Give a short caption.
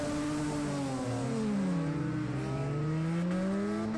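MK4 Toyota Supras' inline-six engines revving hard while ice drifting, the pitch climbing and dropping again and again as the drivers work the throttle through the slides, with more than one engine heard at once.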